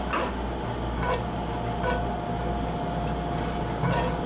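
Silicone spatula stirring garlic in olive oil in a cast iron skillet, with about six light, scattered taps and scrapes against the pan over a steady low background hum.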